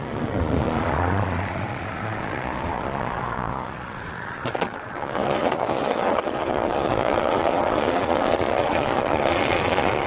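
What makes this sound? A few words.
vacuum cleaner wheels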